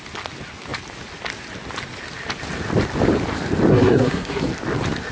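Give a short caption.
Footsteps of someone walking, heard as scattered crunches and scuffs.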